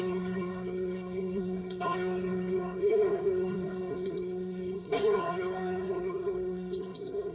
Bell from the Cathedral.
Stereo mic, cassette recorder
Avignon, France, 5 August 1991, 14:00